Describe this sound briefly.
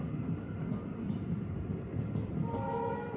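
Express passenger train running along the rails, heard from on board: a steady rumble with clicks from the rail joints and a thin wheel squeal at times.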